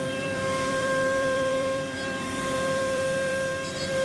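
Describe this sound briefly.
CNC router spindle spinning up.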